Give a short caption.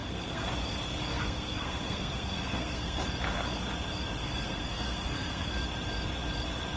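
Crickets chirping.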